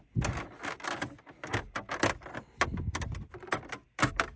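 Plastic centre-console trim surround of a Seat Leon MK2 being pressed back into place around the radio: a run of plastic knocks, clicks and rubbing, with a quick cluster of sharp clicks near the end.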